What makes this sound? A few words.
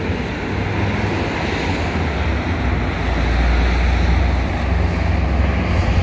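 wind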